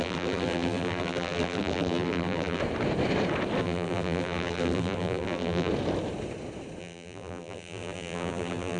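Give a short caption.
Wind rushing over a helmet-mounted microphone and skis scraping and hissing over thin, hard-packed snow.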